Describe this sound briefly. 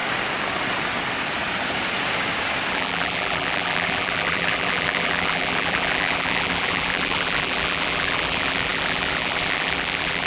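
Muddy floodwater rushing and pouring down a stone-walled channel in a steady, loud torrent.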